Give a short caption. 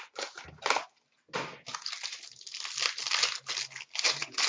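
Foil wrapper of a hockey trading card pack crinkling and tearing as it is ripped open and the cards handled.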